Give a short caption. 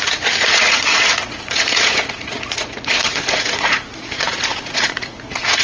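Clear plastic cellophane bag crinkling in irregular bursts as hands open it and pull out the cards inside.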